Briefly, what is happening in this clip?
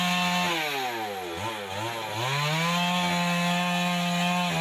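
Stihl MS 382 two-stroke chainsaw.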